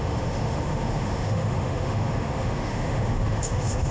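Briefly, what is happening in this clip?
Outdoor background sound: a steady low rumble under a faint hum.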